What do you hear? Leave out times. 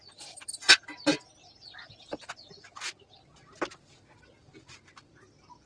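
A few sharp knocks and clatter of kitchen utensils being set down and picked up on the counter.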